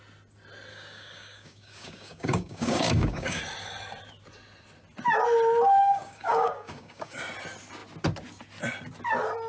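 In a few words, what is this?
dog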